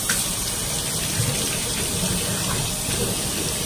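A bathroom sink tap turned on and left running, the water falling steadily into the basin; it starts abruptly at the beginning.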